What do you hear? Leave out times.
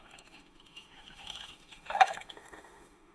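Filtered water poured from a glass measuring cup into a glass mason jar: a splashing, trickling pour that thins to drips.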